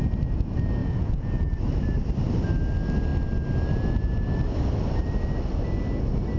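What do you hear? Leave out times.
Airflow rushing over the microphone in paragliding flight, with a variometer beeping in short dashes at one high pitch.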